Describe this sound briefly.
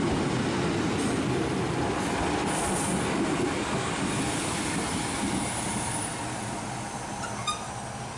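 Class 153 single-car diesel multiple unit running into the platform and passing close by.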